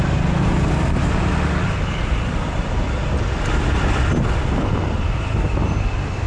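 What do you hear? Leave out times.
Steady road traffic and engine noise heard while moving through busy city traffic, with a loud low rumble underneath.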